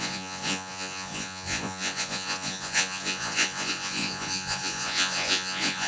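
A spoon stirring water and glue in a bowl for slime, scraping round and round against the bowl in quick, irregular strokes.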